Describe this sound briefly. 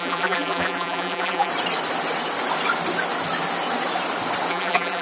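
Heavy rain falling steadily, an even hiss with scattered small ticks of individual drops.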